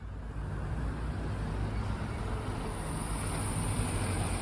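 Street traffic noise: road vehicles running close by, a steady low rumble with hiss.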